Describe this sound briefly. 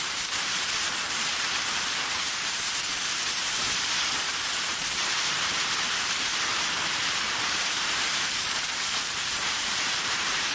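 Fiber laser tube cutter's assist gas jetting from the cutting head onto a steel tube, a loud steady hiss.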